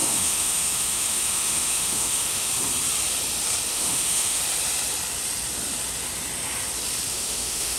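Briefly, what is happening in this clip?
Water hose spraying water onto an outdoor AC condenser coil.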